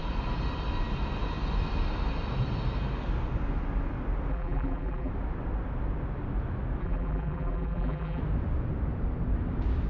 Central Area, Cluj-Napoca, Rumänien - Cluj, catholic church
Inside the catholic church. The sound of reverbing traffic inside the wide and high open reflective hall. Silent steps and whispers of the visitors. At the end also sound of an outdoor construction.
international city scapes - topographic field recordings and social ambiences
Cluj-Napoca, Romania